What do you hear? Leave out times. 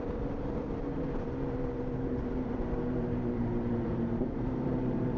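Kawasaki Z H2 supercharged inline-four engine running under the rider while cruising and easing off, with wind and road noise rushing over the microphone.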